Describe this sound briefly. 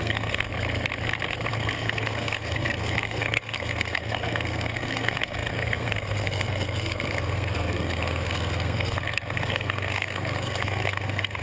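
A vehicle engine runs at a steady speed on a gravel road, under a constant rushing noise of wind and tyres.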